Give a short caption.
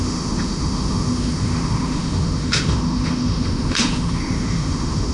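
An animal calling.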